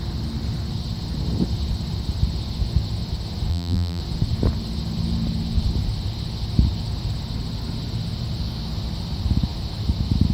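A steady high-pitched insect drone, such as crickets or cicadas, under low rumbling noise with a few short knocks that grow busier near the end.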